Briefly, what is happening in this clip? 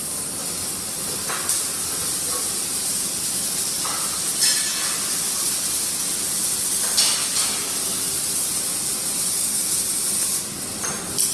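Arc welding hissing and crackling steadily over a faint steady hum.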